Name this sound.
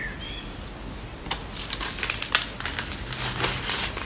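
paper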